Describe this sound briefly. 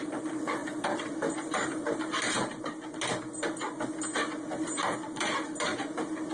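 Motorized treadmill running with a steady hum.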